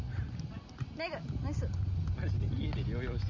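Beach volleyball rally: players' short shouts and calls, with a sharp slap of a hand striking the ball near the end, over a steady low rumble.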